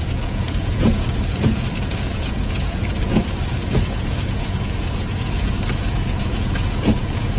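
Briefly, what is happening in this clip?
A car driving on a wet road, heard from inside the car: a steady low road and engine rumble with raindrops tapping on the windshield.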